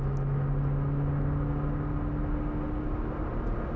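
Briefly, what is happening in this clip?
Hyundai Veloster N's turbocharged four-cylinder engine heard from inside the cabin while driving, over steady road noise. The engine note steps up and down in pitch several times, with brief breaks in it.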